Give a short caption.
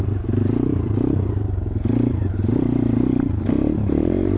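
Thumpstar 140cc pit bike's single-cylinder four-stroke engine revving up and down under the throttle while riding a wheelie.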